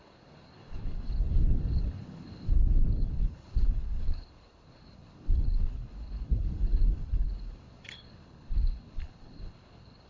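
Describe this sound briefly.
Gusts of wind buffeting the microphone in irregular low rumbling bursts. Under them an insect chirps in a steady, evenly pulsing high tone, with a few faint sharp clicks.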